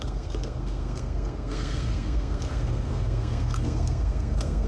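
A metal dental instrument working at a fresh molar extraction socket, giving scattered light clicks and a brief scrape, over a steady low hum.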